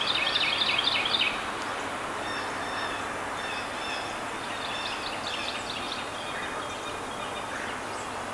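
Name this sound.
songbird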